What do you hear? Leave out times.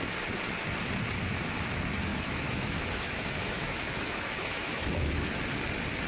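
Heavy thunderstorm rain pouring down steadily.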